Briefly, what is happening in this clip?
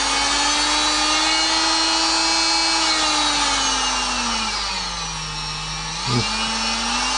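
Fein MultiMaster oscillating multi-tool running unloaded with a steady motor whine, with no cutting out now that its broken mains lead has been repaired.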